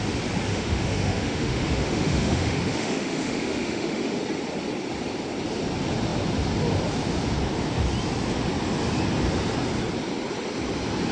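Pacific surf breaking and washing up a sandy beach: a steady rush of surf that gently swells and eases.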